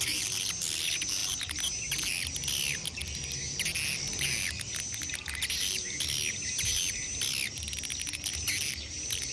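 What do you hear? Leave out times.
Swiftlet calls of adults and chicks: dense, high-pitched chirping and buzzing trills with no break, a high chirp repeating steadily throughout.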